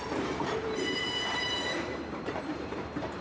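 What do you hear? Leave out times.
A slow-moving freight train's cars rolling past with a steady rumble.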